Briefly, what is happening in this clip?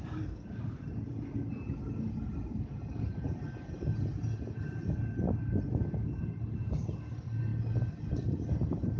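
Double-stack container well cars of a long freight train rolling past: a steady rumble of steel wheels on rail with clatter over the rail joints and occasional knocks.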